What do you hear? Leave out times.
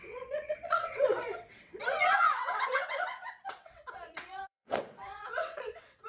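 A small group laughing and chattering together.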